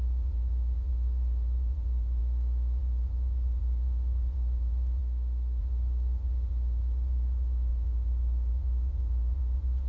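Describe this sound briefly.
Steady electrical mains hum, a loud low buzz with a row of higher overtones, unchanging throughout.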